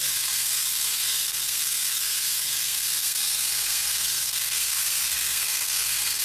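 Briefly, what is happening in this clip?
Maya-maya (red snapper) steaks frying in hot cooking oil in a pan: a loud, steady sizzle.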